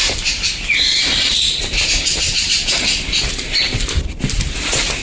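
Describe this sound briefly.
Birds chirping.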